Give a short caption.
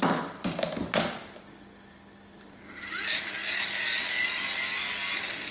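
A few handling clicks and knocks.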